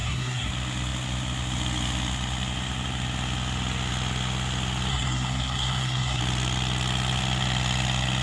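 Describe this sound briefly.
Massey Ferguson 240 tractor's three-cylinder Perkins diesel engine running steadily under load as it pulls a trailer heaped with soil, its pitch shifting a few times.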